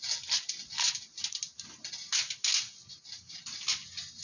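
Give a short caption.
Aluminium foil crinkling, with wet squishing, as a hand smears mayonnaise over a whole fish lying on the foil.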